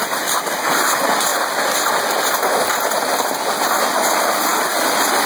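Plastic sled sliding over wet, slushy snow as it is pulled along: a steady scraping hiss.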